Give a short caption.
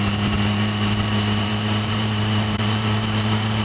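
Stock Triumph Street Triple 765R's three-cylinder engine running through its stock exhaust while cruising, a steady note with wind noise.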